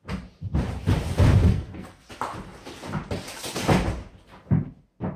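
Rustling and knocking from handling, with heavy low thumps about one and a half seconds in and a few short knocks near the end.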